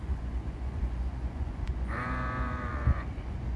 Soundscapes > Nature
🌿🐑💚 Enjoy 2 minutes of uncut soundscape extracted from my original video that captures the peaceful countryside ambience as a small group of lambs graze and bleat softly in an open green field. Their gentle sounds mix beautifully with the rustling grass and faint whispers of wind; a soothing escape into nature’s quiet rhythm. 🌾✨ The moment was filmed with my phone (Samsung Galaxy s22) from a short distance. Thank you and enjoy!